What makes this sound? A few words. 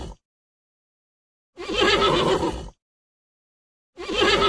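animal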